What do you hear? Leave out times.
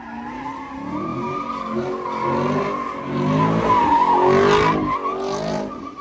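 Car engines revving hard up and down, with tires squealing and spinning as the cars slide in donuts on wet pavement. There are several louder surges along the way.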